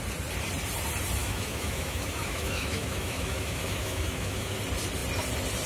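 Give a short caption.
Workshop lathe spinning an aluminium pot while a hand tool works the metal: a steady hissing machine noise over a low hum.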